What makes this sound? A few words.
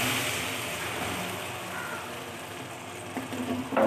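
sizzling pan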